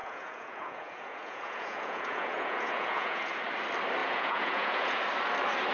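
Jet noise from a British Airways Airbus A380 flying in formation with the Red Arrows' BAE Hawk jets, an even rushing roar that grows steadily louder as the formation approaches.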